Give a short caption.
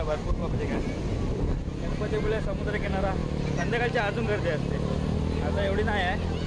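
A man talking throughout, over a steady low rumble.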